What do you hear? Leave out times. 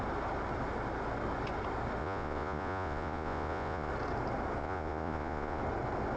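Steady rushing noise heard inside a stationary car in the rain.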